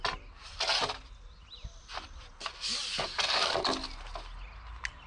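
Long hollow plastic sleeve pipes knocking and scraping against each other and on loose gravel as they are moved into place. The knocks and scrapes come irregularly, busiest about three to four seconds in, with a single sharp click near the end.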